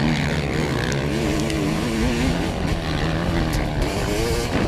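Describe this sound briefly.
Kawasaki KX500's two-stroke single-cylinder engine racing, heard close up on board, its revs climbing and dropping again and again as it is ridden hard.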